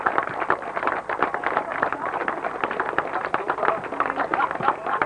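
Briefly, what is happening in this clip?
Crowd applause.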